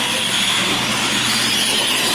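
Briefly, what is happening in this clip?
Radio-controlled monster trucks racing on a concrete floor: a steady whine from their motors and gears with tyre noise.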